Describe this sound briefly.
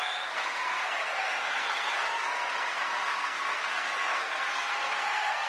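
Large audience applauding steadily, a dense, sustained clapping.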